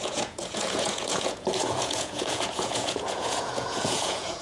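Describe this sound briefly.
Packing wrap crinkling and rustling as a hand rummages inside a cardboard camera box, with many small clicks and crackles throughout.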